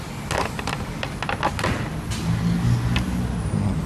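Clicks and knocks of plastic and metal from a Bosch GKT 55 GCE track saw's bevel-tilt mechanism as its lock knob is turned and the saw body is tilted over on its guide rail. The clicks come in a quick cluster in the first two seconds.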